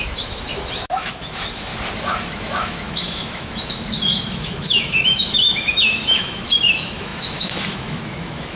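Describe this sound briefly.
Great spotted woodpecker nestling begging calls from the nest hole.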